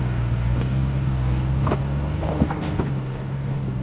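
Jeep Wrangler's engine running steadily at low crawling revs, with about half a dozen sharp knocks and clicks scattered from about a second in to near the end.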